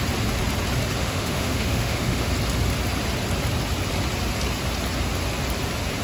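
Heavy rain falling steadily on pavement and lawns during a thunderstorm, an even, unbroken hiss.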